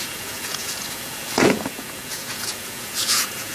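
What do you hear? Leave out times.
Tissue wrapping paper crinkling and rustling in two long bursts as new running shoes are unpacked.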